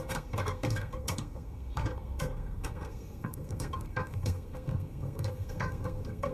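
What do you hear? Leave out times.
Screwdriver tightening a Jubilee clip, a worm-drive hose clamp, on a motorcycle fuel hose: small metallic clicks and ticks at an irregular pace as the screw is turned.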